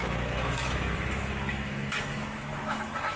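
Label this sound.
frying food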